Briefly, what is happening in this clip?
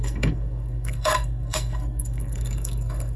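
Kitchen dish sounds.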